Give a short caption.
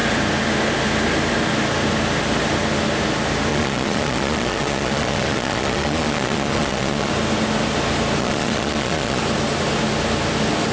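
A train running past close by.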